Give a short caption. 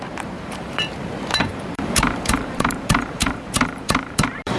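Knife chopping cooked crabs, shells and all, on a wooden chopping board.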